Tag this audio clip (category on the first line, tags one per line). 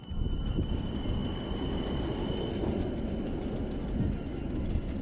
Sound effects > Vehicles
rail
tram
vehicle